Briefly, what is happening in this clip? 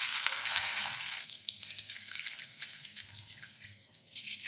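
Disposable plastic gloves crinkling and rustling as hands squeeze and roll small pieces of seaweed-wrapped rice kimbap.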